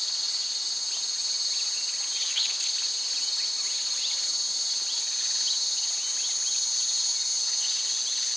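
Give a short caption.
Steady chorus of insects, such as crickets, trilling: a continuous high-pitched buzz, with a few faint ticks and rustles underneath.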